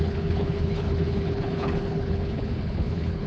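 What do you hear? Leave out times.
Takeuchi mini excavator running steadily as it digs, a low engine rumble with a constant whine over it. Scattered knocks of the bucket.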